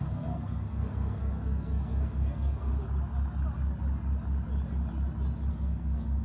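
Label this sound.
engine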